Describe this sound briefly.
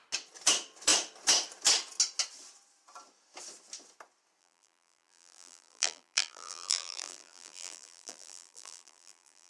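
Sharp metal-on-metal clanks from a long pry bar knocked against the inner CV joint housing to drive the axle out of the transmission.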